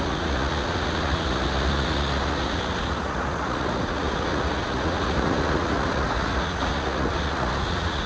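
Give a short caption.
Steady wind rush over the microphone of a camera riding on a flying radio-controlled model airplane.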